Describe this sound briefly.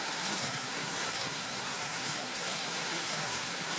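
Storm wind and heavy surf breaking against a seawall, a steady rush of noise.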